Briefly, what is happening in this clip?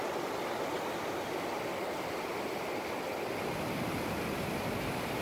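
Whitewater rapids rushing over boulders in a mountain creek, heard close up as a loud, steady rush of water.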